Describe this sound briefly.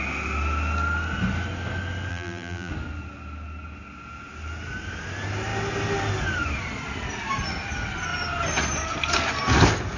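Peterbilt 320 CNG side-loader garbage truck running, with a whine in several tones that rises and falls in pitch with the engine as the automated arm and packer work.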